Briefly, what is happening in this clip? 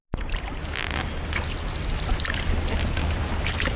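Wooden canoe being paddled on calm water: faint paddle-stroke sounds.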